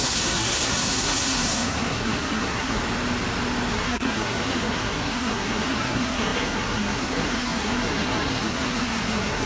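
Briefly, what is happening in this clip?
MBTA city bus idling at the stop, a steady engine hum with a constant droning tone.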